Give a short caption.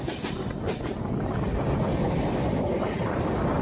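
Passenger train coaches running at speed, heard from an open door: a steady rumble of wheels on the track with a clickety-clack over the rail joints.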